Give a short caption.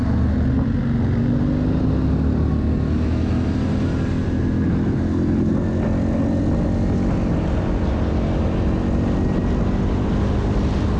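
ATV engine running hard off-road, its pitch rising and falling with the throttle.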